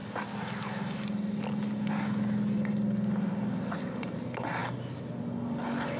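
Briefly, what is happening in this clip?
Hand squishing and crumbling wet cement in water in a plastic basin: wet squelches, sloshing and gritty crackles.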